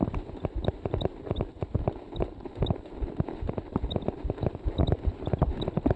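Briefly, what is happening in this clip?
Scott Speedster CX cyclocross bike rolling through fresh snow.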